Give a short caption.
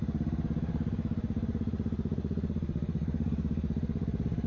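ATV engine running close by, revving up and down over and over as the throttle is worked.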